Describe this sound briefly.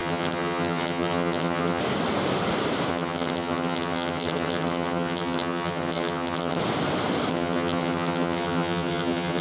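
Steady rush of a mountain waterfall, white water cascading over rock ledges close by.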